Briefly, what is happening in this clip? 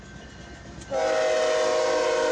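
Air horn of a pair of BNSF diesel locomotives sounding the grade-crossing signal.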